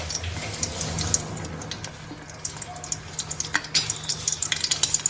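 Butter melting in hot oil in an aluminium pressure cooker, sizzling, with a steady low hum underneath. Quick crackles and pops from the fat start about one and a half seconds in and keep going.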